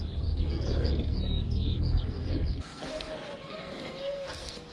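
Small birds chirping, a quick run of short, high, falling notes over a low rumble. Nearly three seconds in the rumble cuts off suddenly, leaving a quieter stretch with a faint wavering tone and a few more faint chirps.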